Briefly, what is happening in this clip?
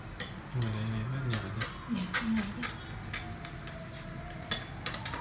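Chopsticks stirring a chunky dipping sauce in a glass bowl, clicking and tapping irregularly against the glass.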